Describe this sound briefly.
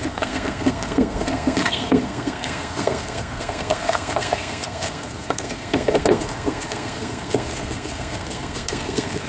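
Torx screwdriver backing long screws out of a plastic engine air filter housing: irregular small clicks and scrapes of the bit and screws, a little louder a few times.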